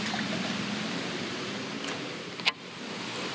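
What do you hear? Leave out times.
Water splashing into a bass boat's livewell.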